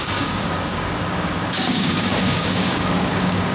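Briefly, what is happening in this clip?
Thermoforming vacuum packaging machine running: its pneumatic valves and cylinders give off repeated sudden hisses of air with clunks over a steady machine hum.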